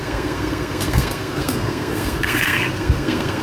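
A person drinking from a plastic water bottle and swallowing: a few soft clicks and gulps, with a short breathy hiss about two seconds in, over a steady low background hum.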